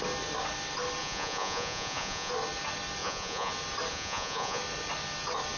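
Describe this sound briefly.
Mechanical watch ticking with an even, regular beat, each tick ringing faintly. A steady low hum lies underneath.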